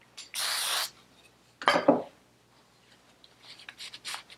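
Aerosol spray can giving a half-second hiss of cleaner onto a Vespa PX carburettor box, with a second shorter burst about one and a half seconds in. Near the end comes the soft rubbing of a paper towel wiping the part clean.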